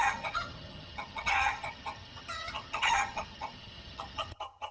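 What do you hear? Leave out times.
Recorded animal calls laid on as a soundtrack, in two parts.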